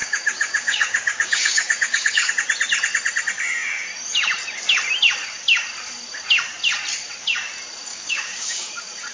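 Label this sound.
bird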